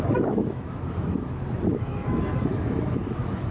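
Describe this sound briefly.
Low, uneven rumble of car engines running.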